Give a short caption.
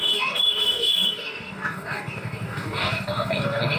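Boys' voices talking and calling out over one another.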